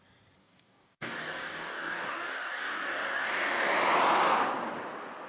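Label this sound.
vehicle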